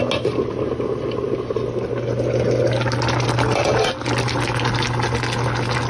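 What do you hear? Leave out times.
Sinigang broth with prawns and vegetables bubbling at a boil in a frying pan, over a steady low hum.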